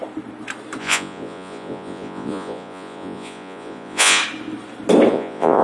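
Three sharp handgun shots ring out in an indoor shooting range, each with a short echo off the concrete. The first comes about four seconds in, the next two about a second and then half a second later. A few faint clicks of pistol handling come before them.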